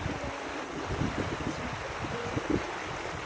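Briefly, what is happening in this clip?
Steady rush of a shallow river flowing over gravel.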